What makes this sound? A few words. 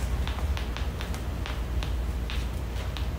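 cable plug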